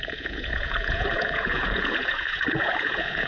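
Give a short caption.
Muffled underwater water noise picked up by a submerged camera.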